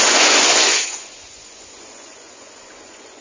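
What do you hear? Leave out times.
Small waves washing up onto a sandy beach.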